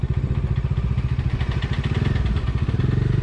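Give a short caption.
Motorcycle engine running at low speed, a steady rumble with a regular firing beat, as the bike rolls at walking pace among cattle.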